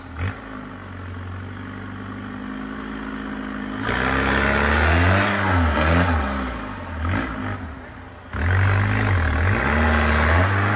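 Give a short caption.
Off-road 4x4 engines revving hard, the pitch rising and falling over and over as the throttle is worked.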